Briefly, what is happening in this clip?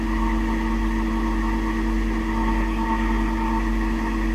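Steady, unchanging hum made of several constant pitches, low and high, over a faint hiss: background electrical or equipment noise.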